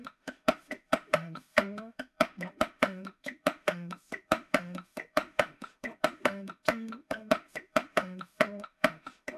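A drum played with sticks in a syncopated eighth- and sixteenth-note rhythm, about four to five strokes a second. Loud accented strokes stand out against soft ghost notes, each hit with a brief pitched ring.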